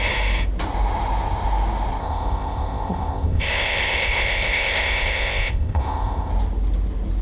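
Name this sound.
breathing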